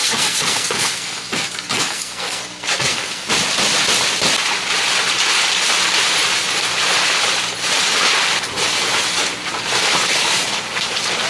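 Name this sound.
hammer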